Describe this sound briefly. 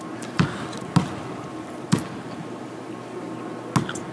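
Basketballs bouncing on a hardwood court in a large empty arena.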